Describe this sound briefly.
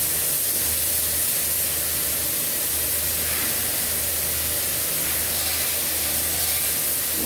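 Compressed-air paint spray gun hissing steadily as it sprays paint onto a car bumper.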